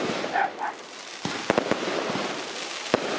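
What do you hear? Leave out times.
Fireworks display: many sharp bangs of bursting shells over continuous crackling and hiss from crackling stars.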